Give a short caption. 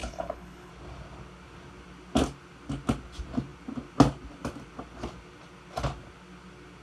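A string of irregular knocks and clicks, about a dozen.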